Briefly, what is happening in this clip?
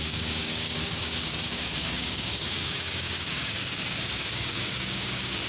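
Heavy rain and tyres hissing through standing water on a wet road, with the engines of trucks and other traffic passing.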